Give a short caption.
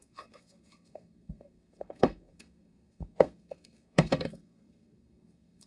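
Paper-crafting handling sounds: scattered light clicks, taps and rustles as fingers and a metal pick tool work a small die-cut cardstock pine branch on a silicone mat.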